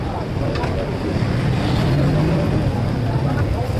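Busy street-food stall ambience: a steady low rumble with voices talking in the background.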